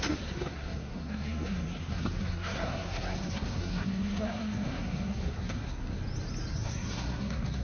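Dogs play-fighting: low growling and the scuffle of paws on sandy ground, over a steady low rumble.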